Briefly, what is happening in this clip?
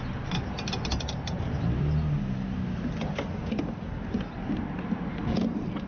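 Gas pump nozzle and car fuel cap being handled: clicks and clatter as the nozzle comes out of the filler neck and is hung back on the pump.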